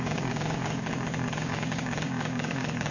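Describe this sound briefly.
Tuned 200 cc bebek (underbone) drag bike's single-cylinder four-stroke engine with a racing exhaust, running loud at a steady rev.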